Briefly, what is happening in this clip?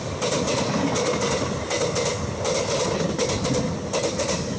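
An EMD WDP-4D diesel locomotive sounds its multi-tone horn.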